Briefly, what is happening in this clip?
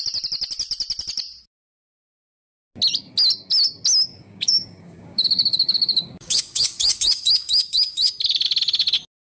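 Songbird calls spliced into a masteran (tutor) recording of 'tembakan kasar': harsh, rapid-fire runs of high chattering notes.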